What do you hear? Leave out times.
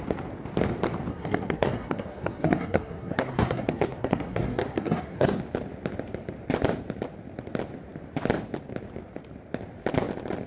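Fireworks going off.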